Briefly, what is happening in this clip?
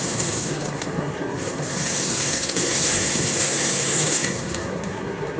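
Mutton rolls frying in shallow oil in a pan, a steady sizzle.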